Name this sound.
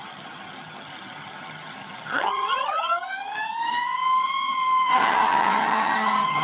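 fire truck siren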